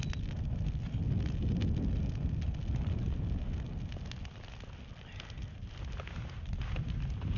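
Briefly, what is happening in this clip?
Wind buffeting the microphone in gusts, rising and falling, over a small twig fire crackling with scattered sharp pops.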